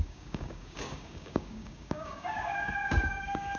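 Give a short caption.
A rooster crowing in the background.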